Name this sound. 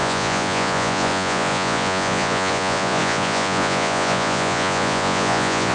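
rain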